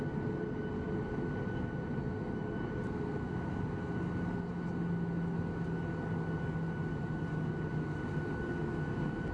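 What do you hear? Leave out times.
Cabin noise of a Boeing 737-900ER taxiing, heard inside the cabin by the wing: the CFM56 engines at idle thrust with a steady high whine over a low drone that drifts slightly in pitch.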